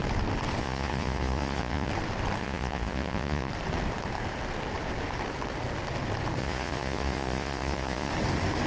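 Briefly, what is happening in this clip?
Steady rain falling.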